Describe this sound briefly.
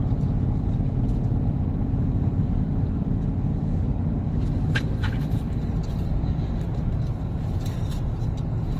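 Inside the cabin of a 2018 GMC Sierra 1500 with the 6.2-litre V8, cruising steadily at about 1,500 rpm while towing an 8,000 lb travel trailer. There is a low, steady hum of engine and road noise, quiet in the cabin, with a few faint clicks.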